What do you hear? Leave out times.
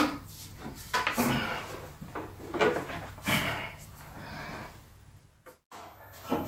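Metal organ pipes being lifted by hand out of the toe board and rack board: irregular knocks, scrapes and clatters of pipe metal against wood, with short bursts of handling noise.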